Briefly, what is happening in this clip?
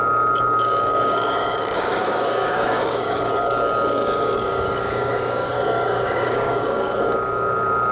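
Bench grinder switched on.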